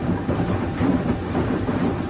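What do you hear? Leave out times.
2017 Panasonic VX6 StainMaster+ front-loading washing machine in the main wash of its Mud programme: the drum turning with the load, giving irregular knocks and clicks over a steady hiss.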